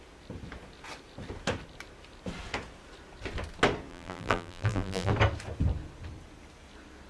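Irregular knocks, clicks and a few heavier thuds of someone moving about a wooden workshop and handling tools and wood, with no machine running.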